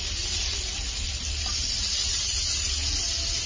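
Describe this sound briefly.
Pointed gourds (potol) frying in hot oil in a pan.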